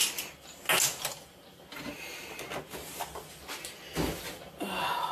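Scattered knocks and clicks of kitchen utensils being handled, the sharpest about half a second in, as a set of plastic measuring spoons is fetched and set down on the counter, with a dull thump near the end.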